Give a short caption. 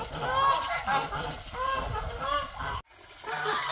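A flock of domestic ducks and geese calling, a dense run of quacks and honks that overlap one another.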